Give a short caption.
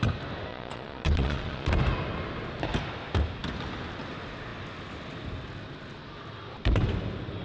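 Skatepark riding on wooden ramps: stunt scooter wheels rolling, with about eight sharp bangs of landings and deck impacts that ring in the large hall.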